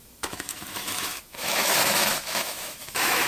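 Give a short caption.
Digestive biscuits being crushed in a plastic bag with a plastic rolling pin.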